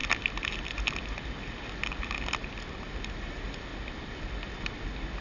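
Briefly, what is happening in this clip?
Flowing river water around a wading angler.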